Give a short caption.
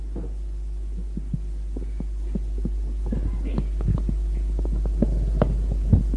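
Steady low electrical hum of an old tape recording.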